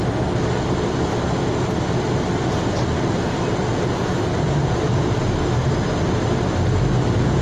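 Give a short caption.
Cabin ride noise of a 2020 Gillig BRT hybrid-electric transit bus under way: a steady rush of running noise with a low drivetrain hum.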